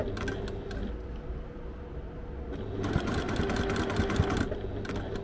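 Domestic sewing machine stitching slowly through a thick stack of fabric layers, run in short spurts: a burst at the start, a longer run from about three to four and a half seconds in, then a few brief stitches near the end.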